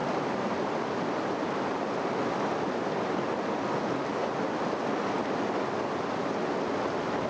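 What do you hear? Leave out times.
Whitewater rapids of a mountain river rushing over and around boulders, a steady, unbroken roar of water.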